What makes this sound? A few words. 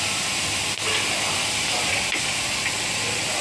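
drum brake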